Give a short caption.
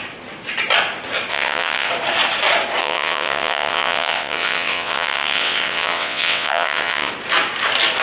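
Latex 160 modelling balloon squeaking and rubbing in irregular bursts as it is twisted into bubbles by hand.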